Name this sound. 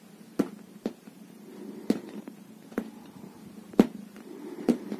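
cat claws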